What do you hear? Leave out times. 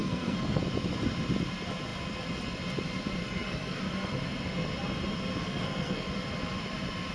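Large-format delta 3D printer (Delta WASP 3MT with pellet extruder) running.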